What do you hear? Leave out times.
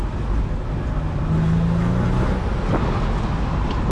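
BMW Z4 on the move, heard from on board: a steady low rumble of engine and road noise, with the engine note rising and falling several times as the car accelerates and eases off.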